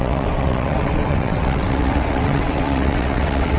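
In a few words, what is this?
ship engine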